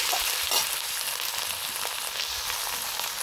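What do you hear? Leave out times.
Onions and ginger, cumin and coriander paste frying in ghee in a metal wok, sizzling steadily while a steel spatula stirs and scrapes, with scattered clicks of the spatula on the pan.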